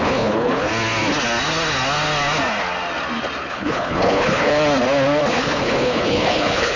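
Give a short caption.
Two-stroke motocross bike engine revving hard and unevenly, its pitch rising and falling repeatedly as the throttle is worked on sand.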